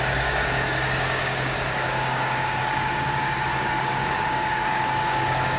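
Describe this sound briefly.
2010 Ford Fusion Hybrid's 2.5-litre four-cylinder petrol engine idling steadily, warm and running on fresh oil dosed with EZI Extra Powerlube anti-friction additive.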